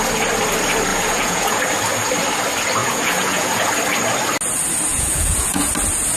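A steady background hiss, then after an abrupt change two sharp clacks of bricks being knocked together, about a fifth of a second apart, with low thuds around them as bricks are set down.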